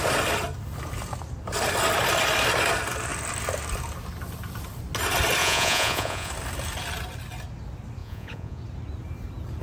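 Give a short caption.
Scotts 16-inch push reel mower cutting grass.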